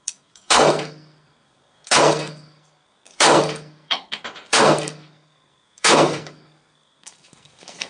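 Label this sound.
pistol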